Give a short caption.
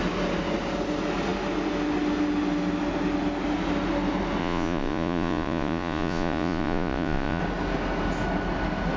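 SJ X2000 electric high-speed train running past, a steady rumble with a humming tone and a high whine.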